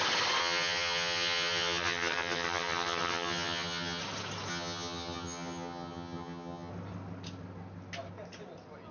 Sound effects > Vehicles
1960s Bentley Engine Start Up
the sound of a door closing and engine stating on a 1960s Bentley
automobile, vehicle, engine, drive, car, ignition, start